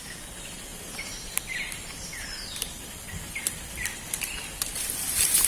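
Scattered short, faint chirps from a flock of great-billed seed-finches (bicudos), roughly one or two a second, with a few sharp clicks among them. Near the end a louder rustling of leaves comes in.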